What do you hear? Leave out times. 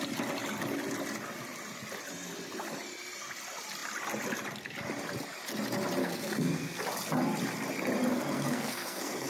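Water from a garden hose pouring steadily and splashing into a shallow pool of water in an old enamelled bathtub as the tub is rinsed out.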